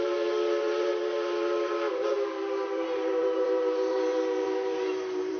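Steam locomotive's chime whistle blowing one long, steady chord of several notes. It sags slightly in pitch about one and a half seconds in and eases off near the end.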